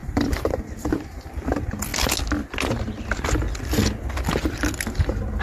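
Footsteps crunching on the loose stone ballast of a railway track, uneven crunches about twice a second, with one louder crunch about one and a half seconds in.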